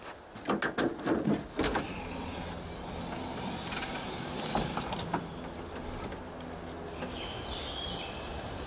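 Sharp clicks and knocks on a pickup hardtop canopy's pop-up roof as it is taken hold of and set moving. The parallel pop-up roof is then raised on its struts, with a couple more knocks about halfway and a short squeal a little later, over steady outdoor background noise.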